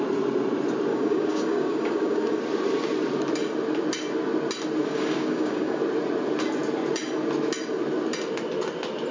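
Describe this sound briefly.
Workshop background.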